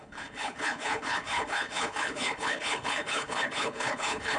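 Hacksaw cutting aluminium tubing in fast, even back-and-forth strokes, about four a second, starting a moment in.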